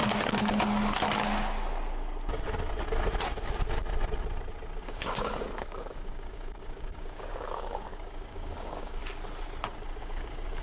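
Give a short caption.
A car tyre rolling slowly over objects on paving stones and crushing them: several stretches of crackling and crunching and a few sharp pops, over the low, steady running of the car's engine.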